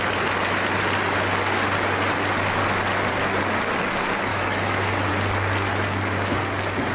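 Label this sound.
applause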